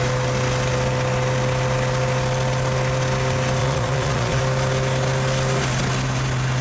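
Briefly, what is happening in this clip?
A 2004 Mitsubishi Lancer Ralliart's engine, heard from inside the cabin, revs up through a gear.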